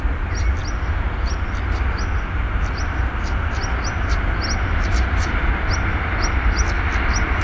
Am Sandhaus, Berlin Buch - European stonechat (Schwarzkehlchen)
near Moorlinse pond, two or more European stonechat (deutsch: Schwarzkehlchen) calling in the meadows, among others. noise of the nearby Autobahn, a train is passing by in the distance
(Sony PCM D50, Primo EM172)
Deutschland, 28 June 2020